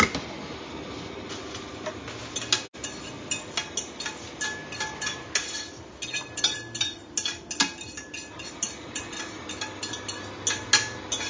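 A utensil scraping and clinking against a stainless steel frying pan as sauce is scraped out of it into a larger pot: a run of irregular metallic clinks and scrapes, about two or three a second.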